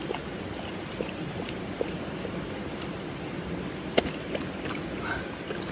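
Dog eating wet food from a stainless-steel bowl: small scattered clicks and wet mouth sounds, with one sharper click a little past four seconds in. A steady rush of river water runs underneath.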